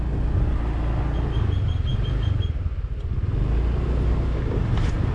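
Small motorbike riding along a sandy dirt track: the engine and the ride make a steady low rumble. About one and a half seconds in, a brief run of quick, high, evenly spaced chirps sounds over it.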